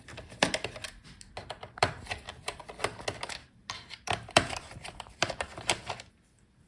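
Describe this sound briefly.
Small precision screwdriver clicking and scraping on the bottom-case screws of a laptop's metal cover: irregular light clicks and taps with short pauses.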